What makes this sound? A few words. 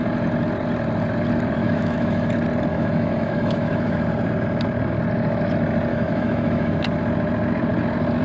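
outboard motor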